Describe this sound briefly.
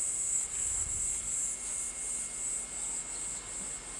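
A high, evenly pulsing chorus of insects in the surrounding vegetation.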